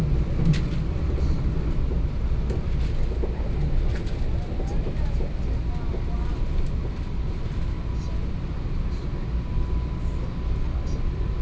Xinyi District, Taipei - Tze-Chiang Train
Train broadcast messages, from Taipei Station to Songshan Station, Zoom H4n+ Soundman OKM II
Taipei City, Taiwan, 7 November 2013, ~08:00